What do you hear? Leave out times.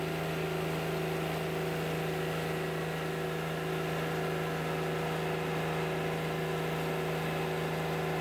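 Portable bandsaw mill's engine running steadily under load while its band blade saws through an English walnut log.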